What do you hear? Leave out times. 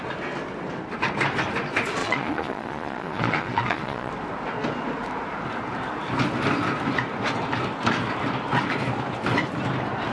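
Food-stall kitchen clatter: metal cooking utensils knocking and clacking irregularly over a steady noisy background.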